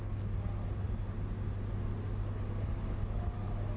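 Steady rumble and low hum of a restaurant kitchen's ventilation, with a few faint taps of a chef's knife cutting a rice-paper spring roll on a plastic cutting board.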